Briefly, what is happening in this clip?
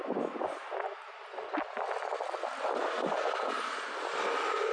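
Wind buffeting the microphone in gusty crackles over faint airport noise.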